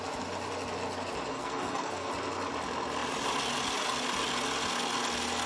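Bench drill press motor running steadily while a 35 mm Forstner bit bores into angico branco hardwood. The cutting noise grows about two and a half seconds in as the bit bites deeper. The motor holds its speed under light feed pressure.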